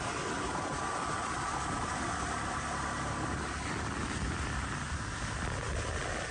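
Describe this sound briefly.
A motorbike running while being ridden along a street, with steady road and wind noise.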